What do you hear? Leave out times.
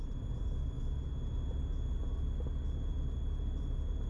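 Steady low rumble of a vehicle travelling on the road, with a thin constant high-pitched tone running through it.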